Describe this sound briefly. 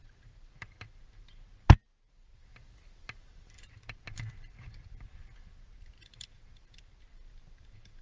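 Rope-access hardware being handled: metal carabiners and a descender clinking and jangling, and rope scraping through them.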